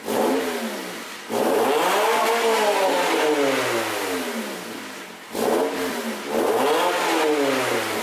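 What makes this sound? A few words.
car engine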